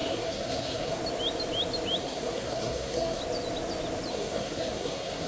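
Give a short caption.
Small birds chirping in scattered short, quick calls, over a steady low hum.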